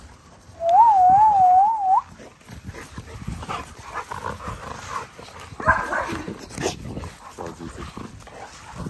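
American bully puppies playing: a loud, wavering whine starting about half a second in and lasting about a second and a half, then quieter scuffling and short rough noises from the puppies.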